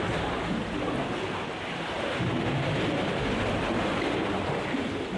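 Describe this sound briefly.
Sea water surging and sloshing inside a rock sea cave: a deep rumble with rushing, splashing water.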